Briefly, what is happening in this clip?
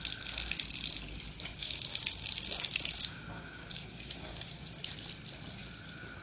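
Water running from an outdoor wall tap and splashing as a man washes his face and hands for ablution (wudu), with irregular louder splashes.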